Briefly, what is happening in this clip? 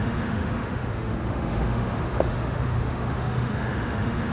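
City street traffic: a steady rumble of cars, with a vehicle or two passing and a few light clicks.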